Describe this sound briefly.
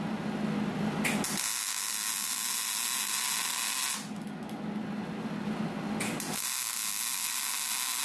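MIG welding arc hissing and crackling as it tacks square steel tubing to a steel plate.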